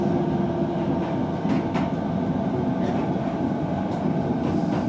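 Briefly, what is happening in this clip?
Osaka Metro 66 series electric train running, heard from inside the car: a steady rumble of wheels on rail with thin, steady high tones over it and a few sharp clicks from the track.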